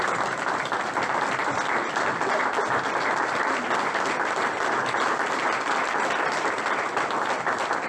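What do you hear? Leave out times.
Audience applauding.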